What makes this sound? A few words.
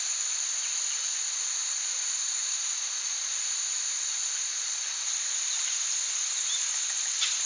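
insects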